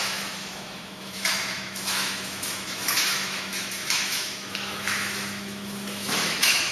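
Green underlay sheets being slid and pressed into place on a concrete subfloor, giving a run of sharp scrapes and rustles about every second and a half, with a faint steady hum underneath that stops about six seconds in.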